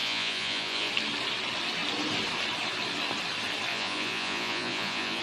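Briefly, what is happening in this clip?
Wet baby kailan leaves sizzling in hot oil in a wok, a steady hiss.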